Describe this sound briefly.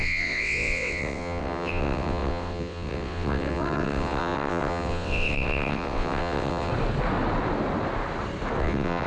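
Electric go-kart driven hard around a tight track, heard from onboard: a steady rushing noise under a motor whine that rises and falls in pitch with speed, and short tire squeals that come again and again through the corners.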